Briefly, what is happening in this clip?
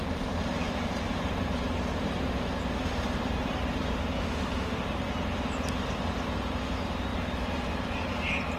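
Slow-moving diesel-hauled freight train rolling away along a platform: a steady rumble of the engine and wheels.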